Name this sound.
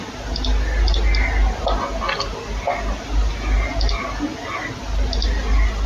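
computer mouse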